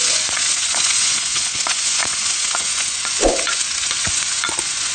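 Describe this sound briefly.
Chopped onions sizzling and crackling in hot coconut oil in a frying pan.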